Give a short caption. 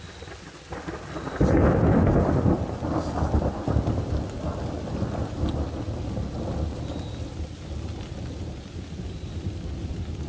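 Thunder.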